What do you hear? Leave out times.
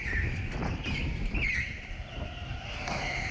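Onboard sound of an electric go-kart at speed: a steady low rumble of the kart and air buffeting the mounted camera, with tyres squealing on the smooth concrete floor several times through the corners.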